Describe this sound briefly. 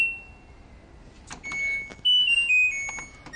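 Key-press beeps from an LG WD-10600SDS washing machine's control panel in service mode.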